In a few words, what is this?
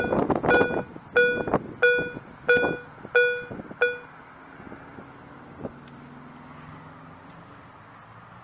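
crossing bell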